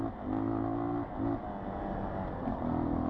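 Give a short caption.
Dirt bike engine running under way on a trail. The throttle is opened in several pulls, the pitch climbing as the bike accelerates, with quieter stretches of easing off between them.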